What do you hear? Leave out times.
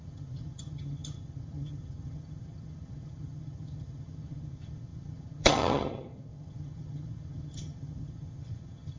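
.22 Walther GSP target pistol shots heard from near the target, each with a short echo off the range walls. There is a single shot.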